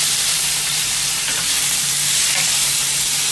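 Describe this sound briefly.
Sliced pork belly sizzling as it fries in oil in a nonstick frying pan.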